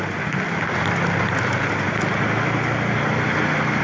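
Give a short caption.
Riding on a moped: a steady rush of wind over the microphone with the scooter's small engine running underneath, and many crackling clicks throughout.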